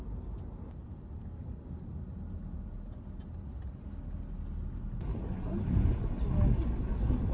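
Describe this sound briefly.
Street ambience with a steady low rumble of traffic and indistinct voices at times, changing abruptly at several points.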